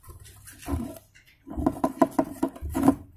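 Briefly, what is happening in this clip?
Dzungarian dwarf hamsters scrabbling and scuffling around a walnut on a plastic cage floor.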